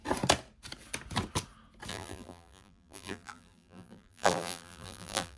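Paper and cardboard packaging being handled: scattered rustles, light taps and scrapes, with a louder rustle about four and a half seconds in.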